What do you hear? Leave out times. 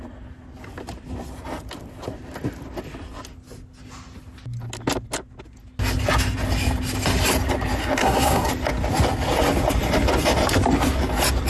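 Small metallic clicks, taps and scrapes of a socket wrench, nuts and wire ring terminals as wires are fastened to a grounding bar and a fuse-box terminal under a car's hood.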